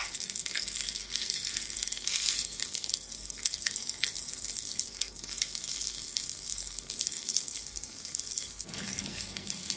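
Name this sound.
griddle sizzle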